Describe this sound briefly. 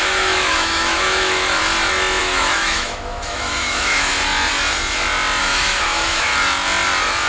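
Bench buffing machine running, with a plastic headlight lens pressed against its spinning cloth buffing wheel.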